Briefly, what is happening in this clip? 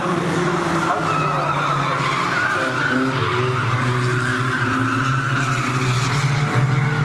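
Several small hatchback race cars running hard in a pack, their engines revving and easing off, with the notes rising and falling over each other.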